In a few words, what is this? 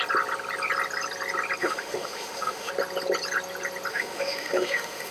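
pencil on paper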